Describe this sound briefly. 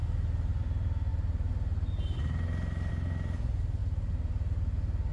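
Motorcycle engine running steadily with a low, even rumble while riding along.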